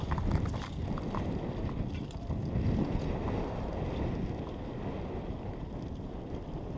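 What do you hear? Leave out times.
Wind rushing over the microphone and the rumble of a mountain bike rolling fast down a dirt trail, with a few light clicks and rattles from the bike.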